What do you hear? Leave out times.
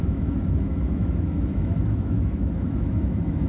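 Boeing 737-800's CFM56-7B turbofan engines spooling up to takeoff thrust, heard from the cabin over the wing.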